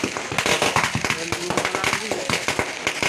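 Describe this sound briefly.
Firecrackers and fireworks going off in a dense, continuous run of rapid crackling bangs.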